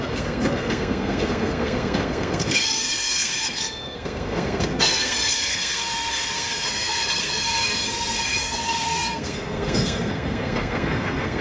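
Passenger train rolling past, its wheels clicking over rail joints, with a high-pitched steel wheel squeal from about two and a half seconds in until about nine and a half seconds in.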